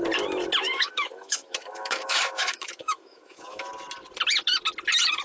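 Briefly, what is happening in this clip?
A chick peeping.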